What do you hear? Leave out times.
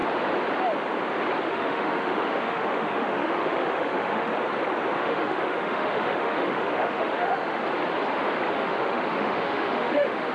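Steady rushing noise of water, like waves or surf.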